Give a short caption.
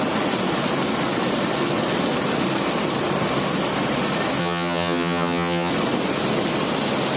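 Rounded cobblestones pouring without pause onto a stockpile as a barge is unloaded: a dense, unbroken stream of stone-on-stone noise at a steady level.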